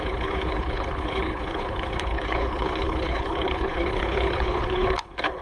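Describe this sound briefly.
Wind rushing over the microphone of a moving bicycle, with tyre rolling noise and a few knocks over bumps in the trail.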